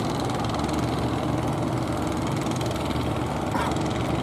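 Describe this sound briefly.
Engines of wooden fishing boats running steadily as the boats motor in through the surf, a continuous engine drone.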